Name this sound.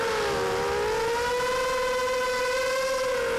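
quadcopter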